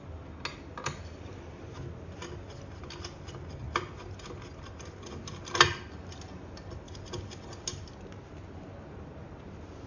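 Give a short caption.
Hand tools working the small screws out of a 3D printer's aluminium heat bed.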